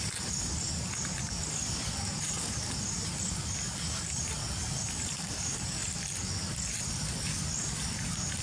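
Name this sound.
insect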